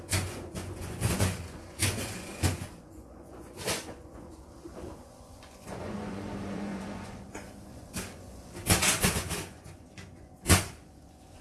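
Automatic self-cleaning cat litter box turning its drum: a run of clicks and knocks from the mechanism and shifting tofu litter, a steady motor hum partway through, and a few loud sharp clacks in the second half.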